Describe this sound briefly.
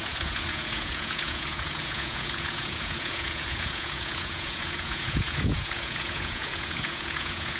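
Water from a stone fountain's spouts pouring and splashing into its pool, a steady rush.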